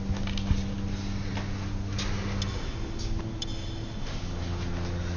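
Room tone: a steady low hum with faint ticking clicks over it, and a brief thin high tone near the middle.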